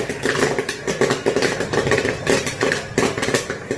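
Popcorn machine running: irregular sharp pops and clicks, typical of kernels popping in the kettle, over a steady hum from the machine and its gas burner.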